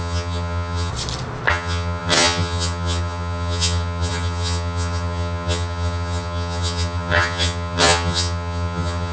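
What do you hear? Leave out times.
Trading cards being handled at a table: scattered light clicks, with three sharp taps spread through.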